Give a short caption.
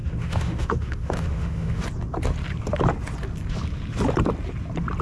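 Small waves slapping against the hull of a drifting jet ski.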